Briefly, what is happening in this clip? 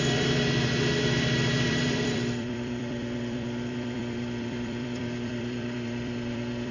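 Benchtop mini lathe motor running steadily with a constant hum.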